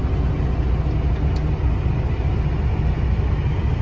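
Semi-truck's diesel engine and road rumble heard from inside the cab while driving: a steady low drone.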